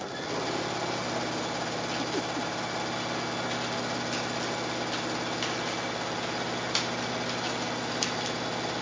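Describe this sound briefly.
Sewing machine running at a steady speed, stitching a long top-stitch seam.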